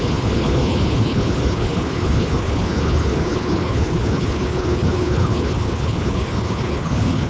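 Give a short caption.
Self-propelled corn harvester running under load as its header cuts and picks standing corn.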